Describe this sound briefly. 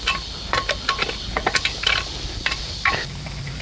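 Small metallic clicks and clinks, irregular and scattered, of exhaust bolts and the muffler being handled while the bolts are threaded in finger tight on a small engine.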